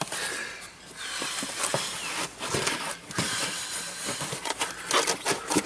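A Smart car's felt-covered footwell floor panel and carpet mat being handled and pressed back into place: rustling and scraping, with several light knocks, a few close together near the end.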